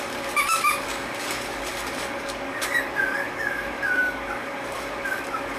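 Young doodle puppies squeaking three times about half a second in, then whimpering in a run of short, falling whines from about three seconds in, with a few more near the end. A faint steady hum runs underneath.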